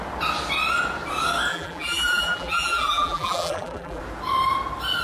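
Small dog whining at a door it is waiting by: about ten short, high-pitched cries, some in quick pairs, with a pause near the end.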